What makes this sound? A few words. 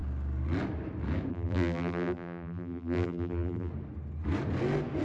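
monster truck engine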